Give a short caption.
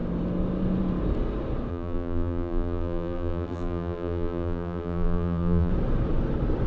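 Car engine accelerating hard, heard from inside the cabin, with continuous engine and road noise that slowly rises in pitch.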